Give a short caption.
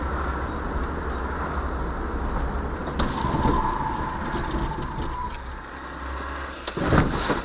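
Car road and engine noise in a car.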